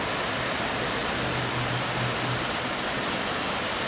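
White-water river rapids rushing over rock ledges: a loud, steady rush of churning water.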